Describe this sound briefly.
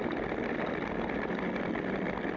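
Steady rushing noise of a bike rolling fast down a dirt trail: wind on the microphone mixed with the tyres' rumble over the ground.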